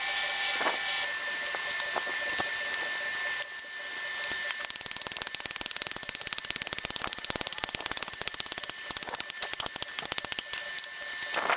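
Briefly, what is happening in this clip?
Charcoal crackling and popping in a small tin-can forge under forced air from a pipe, with a steady hiss and a thin constant whine.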